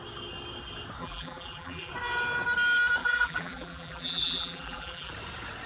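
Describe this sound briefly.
Steady wind and traffic noise on a moving motorcycle in city traffic.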